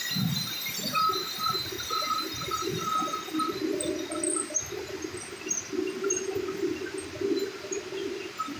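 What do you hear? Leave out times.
Can palletizer and conveyors running on a canning line, a steady mechanical hum with thin high whines.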